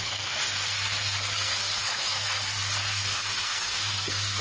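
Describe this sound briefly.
Chopped garlic sizzling lightly in hot oil in a wok.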